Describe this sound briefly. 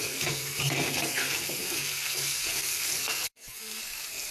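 Sliced onions and green chillies sizzling in hot oil in a metal pot, stirred with a metal ladle that scrapes and knocks against the pot.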